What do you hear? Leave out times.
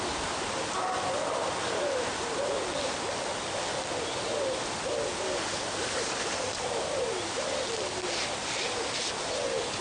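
A bird calling.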